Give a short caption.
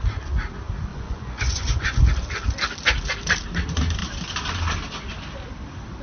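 West Highland White Terrier racing about on a dry-grass lawn.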